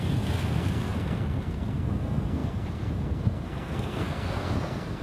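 Strong gusty wind buffeting the microphone, with choppy waves washing around a sailboat's bow at anchor. The wind came up unforecast and raised a couple of feet of chop.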